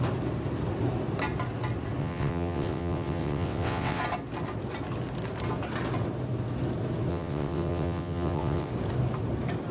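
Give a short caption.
Oil filter shredder running with a steady hum as its bladed shafts crush used car oil filters.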